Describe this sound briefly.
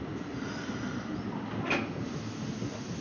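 New Jersey Transit commuter train of stainless-steel bilevel coaches rolling past into the station, with steady wheel and running noise on the rails.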